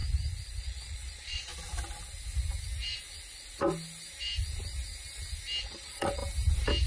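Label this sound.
machete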